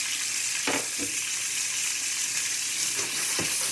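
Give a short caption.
Hanger steak sizzling steadily in butter in a hot cast-iron skillet.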